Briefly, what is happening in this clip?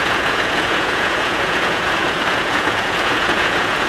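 Steady rain falling, an even hiss of drops that does not let up.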